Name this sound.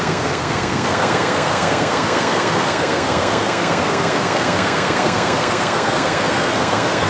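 stream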